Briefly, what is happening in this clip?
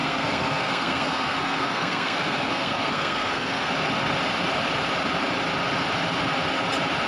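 Diesel engine of a JCB backhoe loader running steadily.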